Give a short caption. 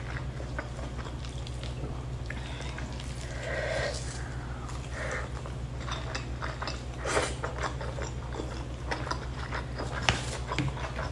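Close-miked chewing and lip-smacking of a person eating chicken with her fingers: many small wet clicks and smacks, over a steady low hum.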